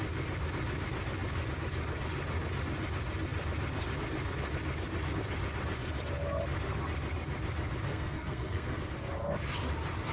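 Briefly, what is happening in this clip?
Bowling pinsetter machinery running with a steady, loud mechanical rumble.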